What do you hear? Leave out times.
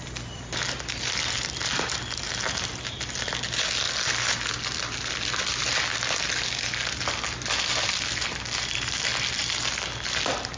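Plush cat toys crinkling and rustling as cats bite, claw and kick at them, with many sharp crackles and clicks.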